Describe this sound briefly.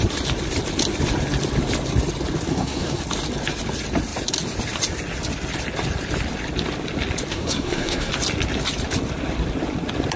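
A bicycle riding over leaf-strewn ground and pavement: a steady rushing noise of tyres and movement.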